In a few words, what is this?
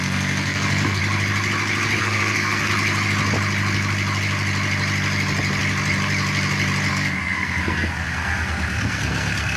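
engine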